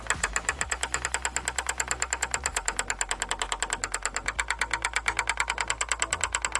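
Quick, evenly spaced light taps of a paintless-dent-repair knockdown tool and hammer on the roof panel of a 2019 Infiniti Q60, each with a short metallic ring. This is knockdown and blending work, tapping down the high spots left around the pulled dent.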